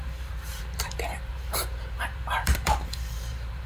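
Two sharp computer keyboard keystrokes about three seconds in, a fifth of a second apart, with faint whispered muttering before them.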